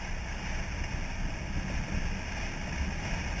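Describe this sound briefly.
1964 Chevrolet C-10 pickup driving at a steady cruise, with wind and road noise on a camera mounted outside the cab over the engine's steady low drone.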